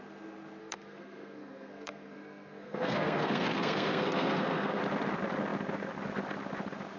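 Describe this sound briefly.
Two computer mouse clicks.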